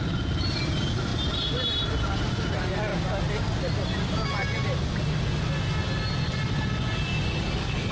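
Jammed street traffic: a steady rumble of idling motorcycles and other vehicles, with horns sounding now and then, more in the second half, and voices of people nearby.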